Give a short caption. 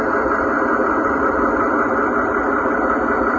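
Sound module of a Piko garden-railway model of a DR class 110 diesel locomotive, playing a steady diesel engine running sound through its small speaker as the model creeps slowly forward.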